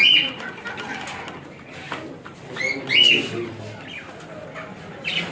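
Caged budgerigars and doves calling, with a busy background of chirping and two loud high chirps, one about a third of half a second in and one just after two and a half seconds in.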